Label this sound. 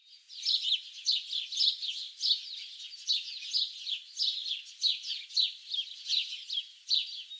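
songbirds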